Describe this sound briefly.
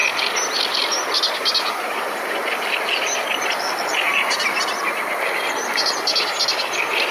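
Small songbirds singing and chirping busily, with short overlapping trills and twitters throughout, over a steady background hiss.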